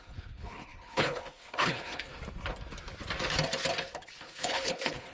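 Footsteps crunching in fresh snow, with irregular knocks and rustles.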